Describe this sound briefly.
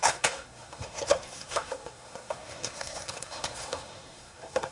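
A cardboard trading-card box being opened by hand and its foil-wrapped packs pulled out.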